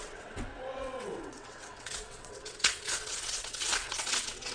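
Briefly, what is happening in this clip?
Plastic shrink-wrap crinkling and tearing in irregular bursts as a sealed box of trading cards is unwrapped and opened by hand.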